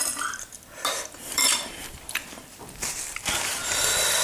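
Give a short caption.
Metal spoon and fork clinking and scraping against a stone mortar (cobek) while eating, in short irregular clicks and scrapes.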